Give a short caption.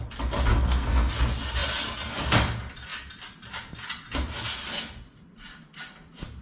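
Welded square-steel-tube frame pieces being handled and fitted together: scattered clanks and knocks, with longer stretches of noise where the metal scrapes and slides.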